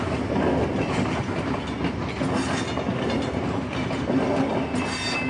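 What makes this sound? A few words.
model train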